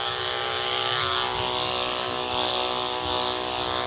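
Electric pet grooming clippers running steadily.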